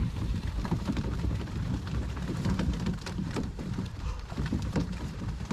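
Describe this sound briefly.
Wind on the microphone and water splashing as a wet cast net is hauled back aboard a small skiff, with a few sharp knocks early on.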